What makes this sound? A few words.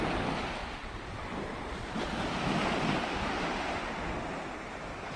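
ocean waves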